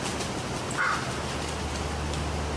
Montreal: Cimitiere de Notre-Dame-des-Neiges - Cimitiere de Notre-Dame-des-Neiges
equipment used: Nagra Ares MII
Crows in the cemetry
QC, Canada, 24 July 2008, 16:18